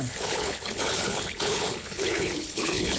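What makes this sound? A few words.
hand milking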